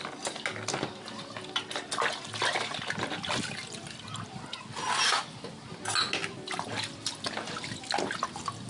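Brass pooja vessels rinsed by hand in a plastic bucket of water: water sloshing and splashing, with metal clinks as the pieces knock together and are set down on a brass plate. Louder splashes come about four and a half seconds in and just before the end.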